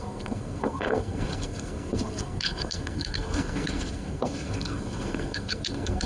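Light, sharp metallic clicks and ticks of hand tools being handled on a bicycle handlebar clamp, coming in quick clusters, with a soft knock about a second in.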